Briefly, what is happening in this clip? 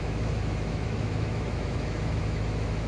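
An engine running steadily under the steady rush and splash of water and sand slurry gushing from a discharge pipe and hoses into a barge's steel hold.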